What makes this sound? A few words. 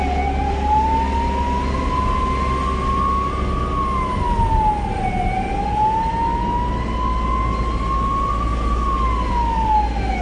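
ambulance siren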